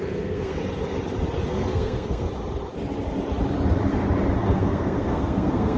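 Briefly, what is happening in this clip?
Wind buffeting an open microphone, a gusty low rumble.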